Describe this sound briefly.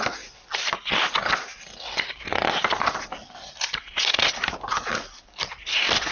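Pages of a softcover book being opened and flipped by hand.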